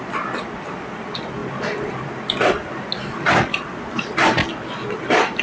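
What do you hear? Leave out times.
Eating rice and dry fish curry by hand from a steel plate.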